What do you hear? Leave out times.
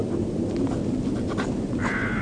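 Quick scratchy strokes of writing on paper.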